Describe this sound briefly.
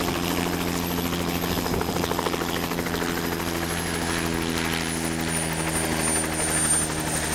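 Bell 206 JetRanger helicopter running on the ground, its two-blade rotor turning steadily and the Allison 250 turboshaft giving a high whine.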